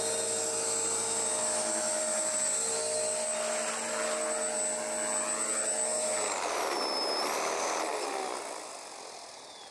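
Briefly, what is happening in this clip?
Walkera V450D03 electric RC helicopter running with a steady high motor whine and rotor noise.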